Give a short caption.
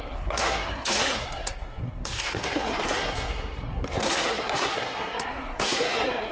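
Gunfire on a busy shooting range.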